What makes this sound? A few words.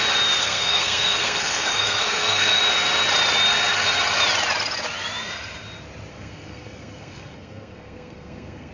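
hammer drill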